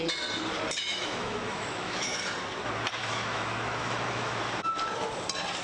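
Chopped onion and garlic sizzling in hot fat in a frying pan, a steady hiss, with a few sharp clinks of bowls and utensils.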